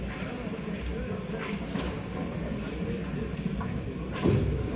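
Ice hockey play on an indoor rink: a steady rumble of arena noise with skates and sticks on the ice and a few light stick clicks. Near the end come two louder knocks, the second the loudest, as players reach the puck right by the net.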